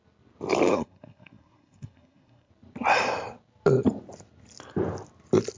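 A man belching loudly through a mouthful while eating curry and rice by hand, just after a drink from a steel mug: one belch a little under a second in and another about three seconds in, then a few shorter mouth sounds.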